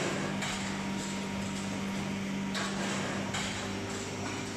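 Packaging line running: the conveyor and checkweigher belts give a steady hum, with a few light knocks and clatters from cartons and machinery.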